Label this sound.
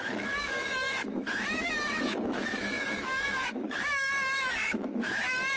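predator call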